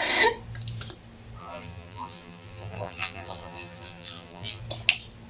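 A person chewing a mouthful of instant noodles with her mouth closed, with soft wet mouth sounds and a few small clicks, after a short breathy laugh at the start. A steady low hum runs underneath.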